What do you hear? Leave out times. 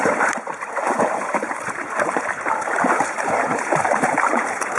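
Shallow sea water splashing and sloshing as dogs wade and swim.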